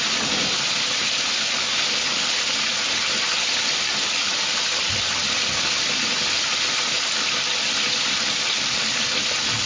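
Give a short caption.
Whole tilapia deep-frying in hot oil: a steady, even sizzle.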